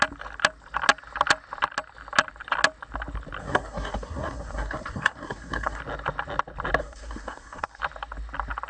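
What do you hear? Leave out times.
Airsoft guns firing.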